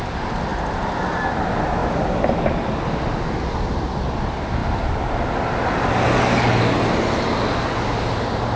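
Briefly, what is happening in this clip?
Wind rushing over a foam-covered GoPro Hero 8 microphone on a moving Super73 e-bike, with road and traffic noise.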